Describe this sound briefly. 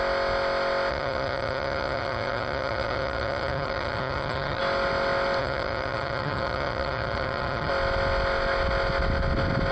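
An RC model boat's motor whining steadily at one pitch, heard from on board, with water rushing past the hull and wind buffeting the microphone.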